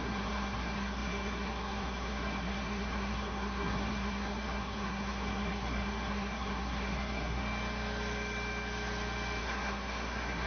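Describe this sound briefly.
Hensley Super Auger bulk feed trailer unloading feed: its auger and drive run steadily with an even low hum and a few constant whining tones, as the hopper runs low.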